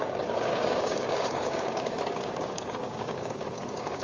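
A small motor running steadily, with a light clicking rattle over it.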